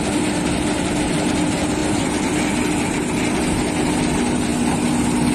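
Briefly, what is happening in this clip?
John Deere W70 combine harvester running steadily under load as it threshes mustard, its engine and threshing drum making a loud, even drone with a steady low hum.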